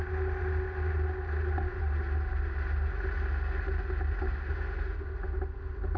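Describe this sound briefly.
Deutz-Fahr Agrosun tractor's diesel engine running steadily under way, picked up close to the exhaust stack on the bonnet.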